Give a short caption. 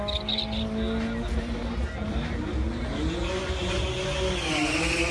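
Cars launching off a drag-strip start line and accelerating hard.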